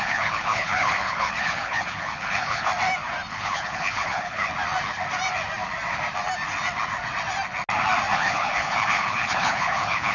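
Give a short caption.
A large flock of greater flamingos calling continuously: a dense, steady chorus of many overlapping honking calls.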